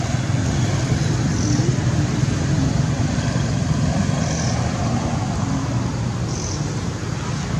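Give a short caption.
Steady low rumble of road traffic.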